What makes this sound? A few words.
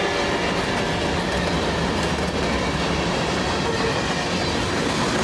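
freight train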